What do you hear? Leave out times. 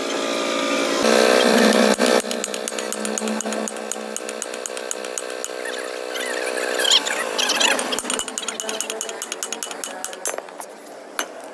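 Hand work on a truck differential.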